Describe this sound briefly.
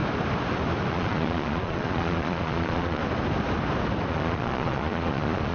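Loud, steady wind rush over the onboard camera microphone of an FPV Raptor model plane in flight, easing briefly a few times.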